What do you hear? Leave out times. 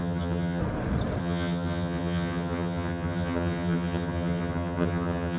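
Steady rush of wind and rain against a car during a tornado, heard from inside the cabin.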